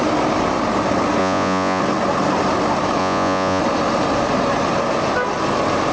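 Food truck's engine running steadily as the truck moves slowly up along the curb.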